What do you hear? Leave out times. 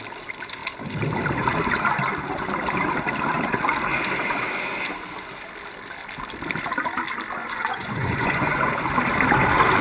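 Scuba diver breathing through a regulator underwater, heard through the camera's waterproof housing.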